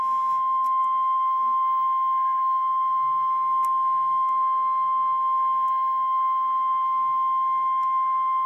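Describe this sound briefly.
NOAA Weather Radio 1050 Hz warning alarm tone.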